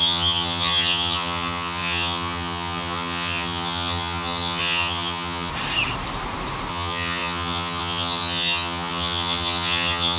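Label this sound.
weir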